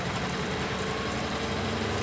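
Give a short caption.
Isuzu Cubic city bus's V8 diesel engine heard from inside the bus.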